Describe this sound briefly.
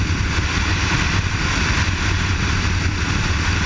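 Kawasaki KLR650's single-cylinder engine running steadily at highway cruising speed, under a constant rush of wind and road noise.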